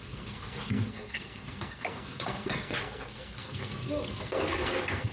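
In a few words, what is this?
pot stirring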